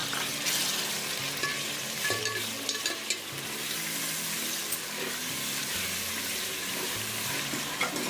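Chopped tomatoes being stirred into an onion-and-potato masala sizzling in hot oil in a pot. The frying keeps up a steady hiss, broken by occasional scrapes and clinks of the stirring spoon against the pot, clustered about two and a half seconds in and again near the end.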